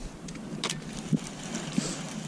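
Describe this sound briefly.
Baitcasting reel being cranked to retrieve a lipless crankbait: a low, steady whir from the reel, with a few sharp clicks.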